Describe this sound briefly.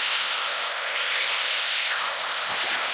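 Shelbourne Reynolds PowerSpread Pro muck spreader discharging slurry behind a New Holland T7.245 tractor: a loud, steady rushing hiss as the spinning discharge throws the muck out sideways.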